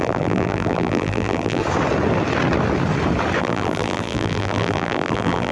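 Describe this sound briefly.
Motorcycle riding at speed, with heavy wind buffeting on the microphone over the engine and road noise.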